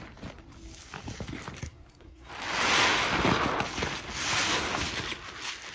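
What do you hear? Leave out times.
Gloved hands kneading and squeezing a sponge in a bowl of thick, foamy Ajax cleanser paste: wet squishing of foam and sponge.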